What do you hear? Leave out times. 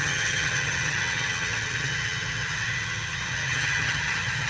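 Snowmobile engine running steadily while riding over snow.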